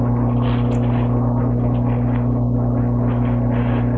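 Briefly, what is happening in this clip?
Steady low electrical hum, typical of mains hum in a sound or recording system, with faint irregular ticks from the room over it.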